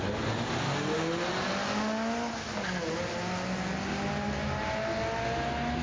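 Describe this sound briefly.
Road cars drag racing, their engines revving hard under full acceleration.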